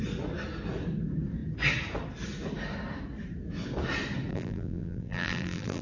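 A woman breathing hard from exertion: quick, heavy breaths and gasps, about one or two a second.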